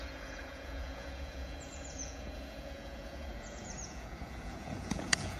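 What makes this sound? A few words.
level crossing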